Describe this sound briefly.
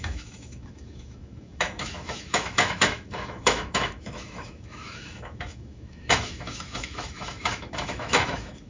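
Silicone spatula stirring and scraping around a small nonstick saucepan, a loose run of soft scrapes and light taps against the pan, as a thick flaxseed and olive oil sauce is mixed and gently warmed.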